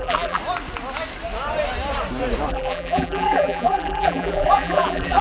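Several men's voices shouting and calling out across an open football pitch during play, overlapping one another, with no clear words.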